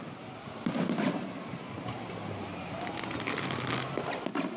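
Aerial fireworks shells bursting: two sharp bangs in quick succession about a second in, fine crackling a couple of seconds later, then two more sharp bangs near the end.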